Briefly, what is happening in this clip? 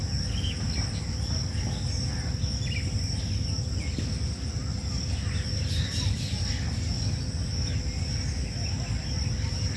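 Insects singing in one steady, unbroken high-pitched drone over a low background rumble.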